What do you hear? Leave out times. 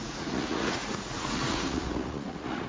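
Wind rushing over the camera microphone and a snowboard's edge scraping and sliding over packed snow during a run, swelling and easing as the rider changes edges.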